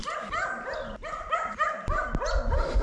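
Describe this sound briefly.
Beagles barking.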